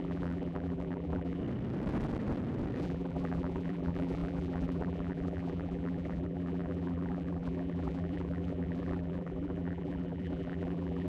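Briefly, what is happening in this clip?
Loud, steady wind buffeting on the microphone of a camera riding along a street, mixed with road rumble.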